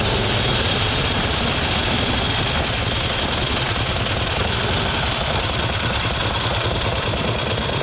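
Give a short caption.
1971 Harley-Davidson Ironhead Sportster XLCH's air-cooled V-twin engine running steadily.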